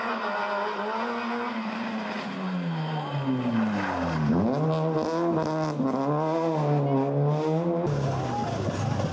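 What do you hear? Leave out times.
Rally cars driven hard through a bend one after another, among them a modern Renault Clio and a historic Opel Kadett coupé. Each engine revs up and down many times as the car accelerates, lifts and changes gear, with sudden jumps from one car to the next.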